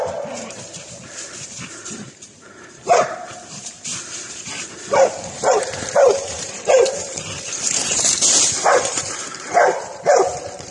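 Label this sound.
dog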